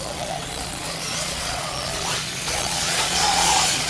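Radio-controlled off-road race cars running on a dirt track, their motors whining faintly and rising and falling in pitch, over a steady low hum.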